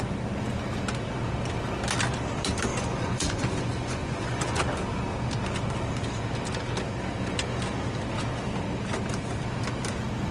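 Plastic dash trim bezel around a GM truck's radio being pressed into place: a few sharp clicks of its clips snapping in, about two to three and a half seconds in, with one more a little later, over a steady low hum.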